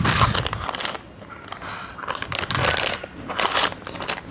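Plastic foil packet of light-up balloons crinkling in the hands as it is turned over and handled, in several separate rustles: one right at the start and more from about halfway through.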